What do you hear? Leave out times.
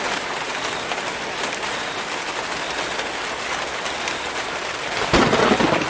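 Rain falling steadily on rainforest foliage.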